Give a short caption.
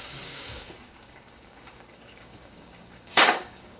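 Kitchen handling: chopsticks and plastic containers clatter faintly as side dishes are portioned into small bowls.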